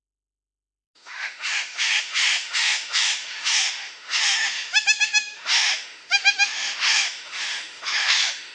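A bird giving a rapid run of rough, raspy calls, about two to three a second, beginning a second in. A few of the calls carry a clearer pitched note.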